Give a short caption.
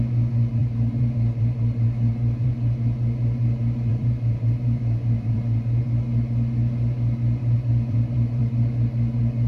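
A steady low machine hum with a fast, even throb and no change in pitch or level.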